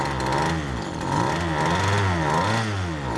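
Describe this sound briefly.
Poulan chainsaw's two-stroke engine, with no bar or chain fitted, starts and runs.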